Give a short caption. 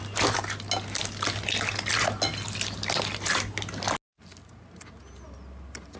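Hands squeezing and pressing foam-bead slime (floam).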